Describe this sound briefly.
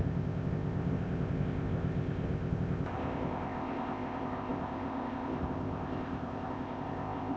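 Pickup truck engine and tyre noise heard from inside the cab while driving at speed: a steady low hum over road noise.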